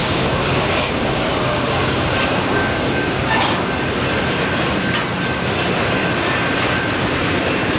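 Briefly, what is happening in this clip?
Double-stack intermodal freight cars rolling past close by: steady wheel and rail noise with clickety-clack from the rail joints.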